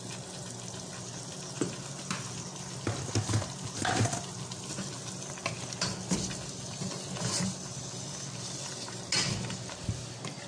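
Wooden spatula stirring chicken pieces in a pot over a faint sizzle of frying, with scattered clicks and knocks of the spatula, the sharpest near the end.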